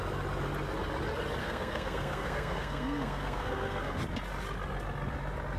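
A boat engine idling steadily, with a constant low hum.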